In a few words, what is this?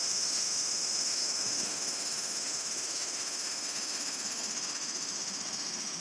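insects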